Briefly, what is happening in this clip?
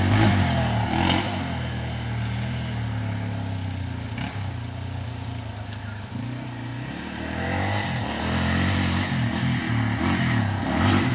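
Dirt bike engine revving up and down as it is ridden, its pitch rising and falling again and again.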